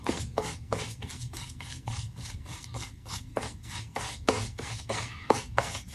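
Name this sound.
shaving brush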